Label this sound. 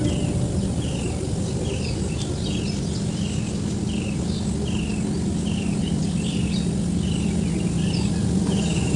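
animal chirp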